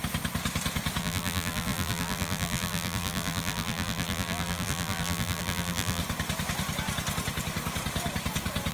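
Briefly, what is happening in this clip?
Engine-driven drum rice thresher running steadily at a constant speed, the engine giving a rapid even beat while bundles of rice are fed into the drum.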